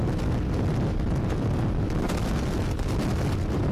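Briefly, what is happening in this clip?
Loud, steady wind buffeting on the microphone of a moving motorcycle, with the Royal Enfield Hunter 350's single-cylinder engine running underneath.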